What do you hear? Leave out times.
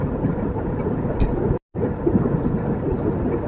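Steady wind rushing over the camera microphone of a moving bicycle, mixed with tyre and road noise.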